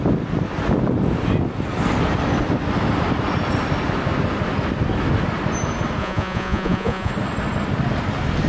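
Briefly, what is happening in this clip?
Steady city road traffic: the engines and tyres of passing vehicles, a bus among them, with no pause or change.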